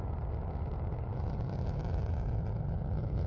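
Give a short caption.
Rocket motor at liftoff and climb-out.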